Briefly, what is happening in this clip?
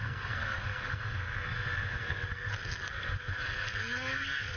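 A 1981 Arctic Cat El Tigre 6000's 500cc two-stroke engine running hard at racing speed.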